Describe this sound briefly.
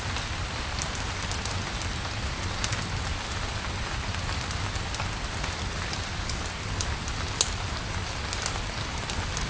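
Steady rain falling and pattering on surfaces, with scattered sharp ticks and pops throughout and a low steady rumble underneath.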